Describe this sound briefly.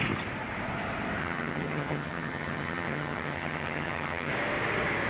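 Close city road traffic: engines of cars, vans and trucks running in slow traffic, with a steady wash of road noise and a few louder swells as vehicles pass.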